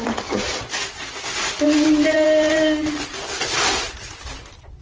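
A plastic bag rustling and crinkling as a sneaker is pulled out of it. Partway through, a woman's voice holds a single note for about a second.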